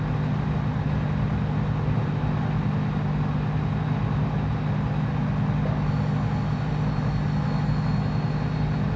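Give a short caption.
Steady low machine hum with a faint high whine, unchanging throughout.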